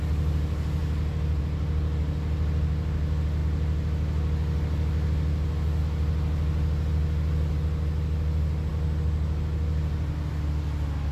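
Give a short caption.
Alexander Dennis Enviro400 double-decker bus's diesel engine heard from on board, pulling hard under acceleration.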